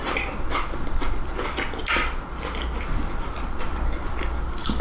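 A person chewing a mouthful of cheese and cracker with a few crunches and wet mouth clicks, one sharper click about two seconds in.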